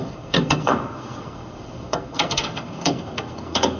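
Hand ratchet clicking in short runs as the coilover shock's mounting bolt is tightened: one run about half a second in, and more from about two seconds in.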